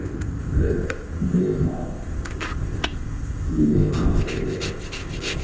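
Cotton swab wet with absolute ethanol rubbed back and forth along the glue seal at the edge of an LCD panel, making faint, irregular scratchy strokes as the sealant softens.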